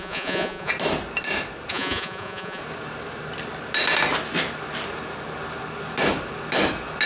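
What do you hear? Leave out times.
Hand hammer striking a red-hot square steel bar on an anvil, drawing out a scarf for a forge weld.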